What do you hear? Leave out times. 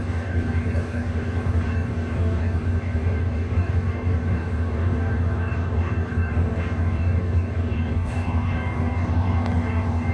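SunRail diesel locomotive idling, a steady low engine drone that holds unchanged throughout.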